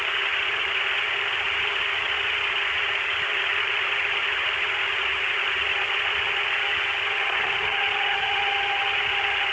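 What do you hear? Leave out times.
Steady radio static hiss on the cockpit radio audio, with one constant low hum tone running under it.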